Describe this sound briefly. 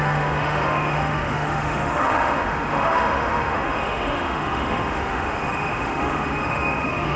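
Holztek Tectra 328 CNC panel saw running.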